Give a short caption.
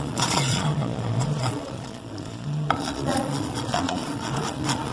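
Nylon spatula scraping and tapping against a ceramic-coated non-stick frying pan as it is pushed under a frying egg, with a few sharper knocks and light crackling of the egg cooking.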